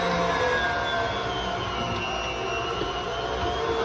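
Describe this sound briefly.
Stand mixer running a meat grinder attachment, grinding cooked ham.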